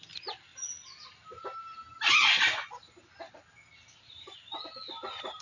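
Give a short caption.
Chickens clucking.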